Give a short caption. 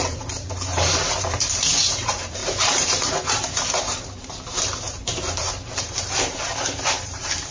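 Cardboard parcel being opened by hand: packing tape torn and cardboard flaps pulled, rubbed and rustled in irregular scrapes and rips.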